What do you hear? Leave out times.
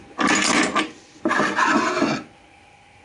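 Freshly engraved hardwood board being handled on the CNC router bed: two short scraping, brushing stretches.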